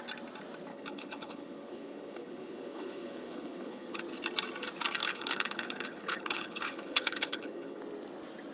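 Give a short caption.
Metal clinks and rattles from the parts of a small restored cast-iron wood stove being handled and fitted, in several short clusters, over a faint steady hum.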